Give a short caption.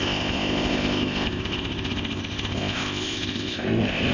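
Stihl MS261C two-stroke chainsaw starting up loudly and idling steadily.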